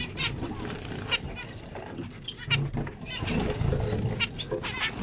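Several zebra finches calling and singing: many short, separate chirps, one after another, throughout.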